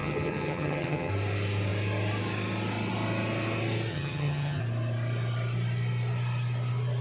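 Truck engine running under load at a steady cruising speed, a strong low drone with road noise.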